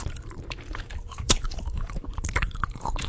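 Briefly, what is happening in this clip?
Gum chewing close to the microphone: quick wet smacks, clicks and snaps of the gum, with a few sharper pops.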